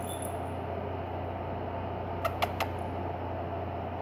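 St. Bernard mix puppy licking and mouthing a cat's head: three quick wet clicks close together a little past halfway, over a steady background hum.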